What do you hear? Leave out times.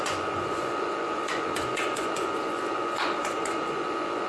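Hands patting and pressing a ball of minced pork and beef between the palms, flattening it into a patty.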